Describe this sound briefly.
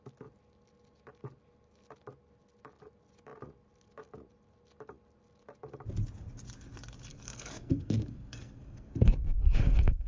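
Sticks of Doublemint gum being unwrapped by hand: paper wrappers tearing and crinkling, with many light clicks and taps as the sticks and wrappers are handled on the counter.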